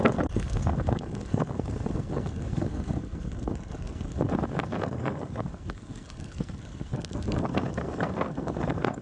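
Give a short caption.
Strong wind buffeting the microphone in gusts.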